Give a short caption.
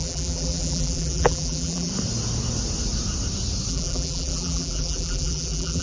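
Steady high-pitched insect drone.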